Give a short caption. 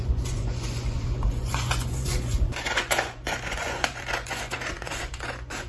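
Irregular clicking, tapping and rustling over a steady low electrical hum.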